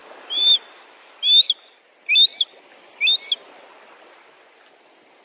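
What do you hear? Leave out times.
Sea surf washing in slow swells.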